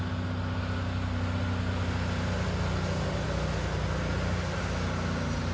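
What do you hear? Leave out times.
Diesel semi-trailer truck heading down a hill: a steady low engine drone with tyre and road noise, growing louder as it approaches and passes.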